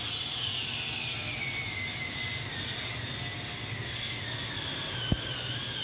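Electric grinder motor running a flywheel generator rig: a high whine that slowly falls in pitch over a steady low hum, as the machine gradually loses speed. One sharp click about five seconds in.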